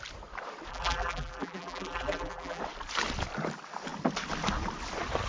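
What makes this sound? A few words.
wading footsteps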